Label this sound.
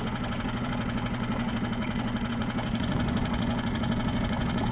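outboard motor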